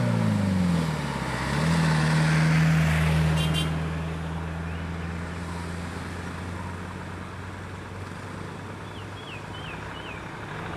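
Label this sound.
vehicle engine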